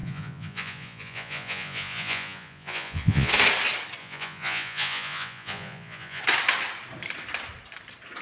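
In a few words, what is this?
plastic film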